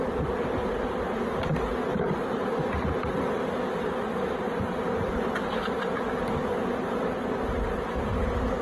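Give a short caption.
Honeybees buzzing steadily around an open hive.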